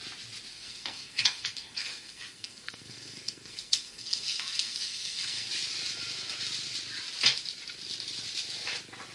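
Diamond-painting canvas being unfolded and handled, its protective plastic-coated sheet rustling and crinkling against the floor, with a few sharp crackles.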